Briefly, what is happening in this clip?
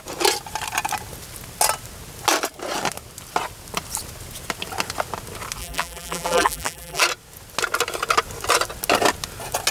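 Metal cup and its lid clinking, knocking and scraping as they are handled, with sharp clicks and crackles throughout from the wood fire.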